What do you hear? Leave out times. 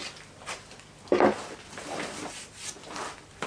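Wooden strike-off bar scraping excess greensand off the top of a wooden moulding box.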